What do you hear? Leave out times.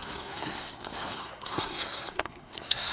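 Via ferrata lanyard carabiners scraping and clicking along the steel safety cable, in short stretches with a few sharp metal clicks.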